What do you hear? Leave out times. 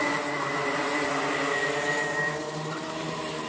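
Several Rotax two-stroke racing kart engines running at high revs as a pack of karts goes by, their overlapping pitches drifting slowly.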